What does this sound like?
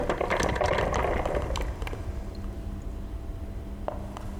Sound effects > Objects / House appliances
A coffe maker in a theatre recorded with my own microphone
atmophere, recording